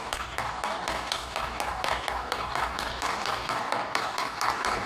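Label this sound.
hand clapping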